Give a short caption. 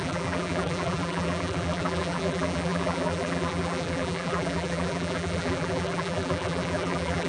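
Concrete mixer with lift running, a steady mechanical drone from its engine.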